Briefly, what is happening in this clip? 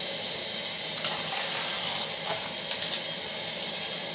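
A metal spoon stirring wet jollof rice in a metal pot, scraping and knocking against the pot.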